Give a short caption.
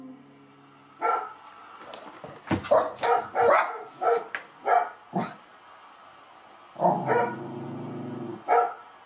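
Small dog barking and yipping in rapid strings.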